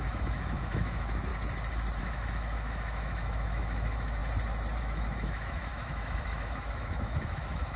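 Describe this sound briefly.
The Caterpillar diesel engine of an Ag-Chem Terra-Gator 1844 floater runs steadily throughout.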